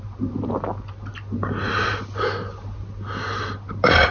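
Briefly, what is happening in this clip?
A man breathing out hard through his open mouth, several short breaths, against the burn of a superhot chili.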